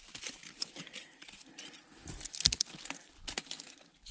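Dry pine wood crackling and snapping in irregular sharp cracks, with a cluster of louder ones about two and a half seconds in, as pieces of resinous pine are broken off an old stump.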